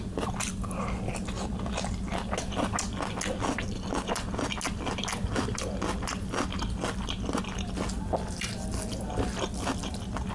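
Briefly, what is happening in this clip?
Close-miked chewing and mouth sounds of a person eating bhuna khichuri and chicken curry by hand: a dense run of wet smacks and sharp clicks.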